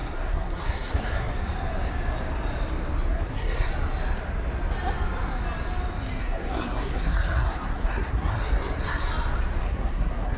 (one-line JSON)
{"title": "新生公園, Taipei EXPO Park - Walking through the park", "date": "2014-02-15 15:06:00", "description": "Walking through the park, Jogging game, Binaural recordings, ( Keep the volume slightly larger opening )Zoom H4n+ Soundman OKM II", "latitude": "25.07", "longitude": "121.53", "timezone": "Asia/Taipei"}